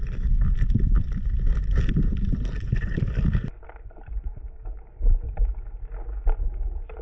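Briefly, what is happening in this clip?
Underwater audio of spearfishing in a rock hole.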